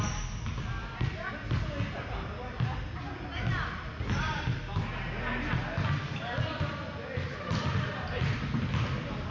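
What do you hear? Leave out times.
Volleyballs being hit and bouncing on a wooden gym floor: many sharp slaps and thuds, echoing in a large hall, over the continuous chatter and calls of many players.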